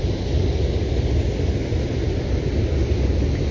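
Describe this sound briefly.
Wind buffeting the microphone with a steady low rumble, over the even rush of shallow river water running over rapids toward a weir.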